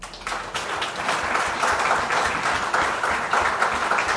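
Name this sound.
applause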